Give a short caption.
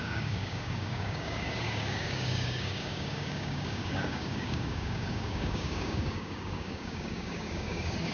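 Road traffic on a city street: motor vehicles passing with a steady low rumble.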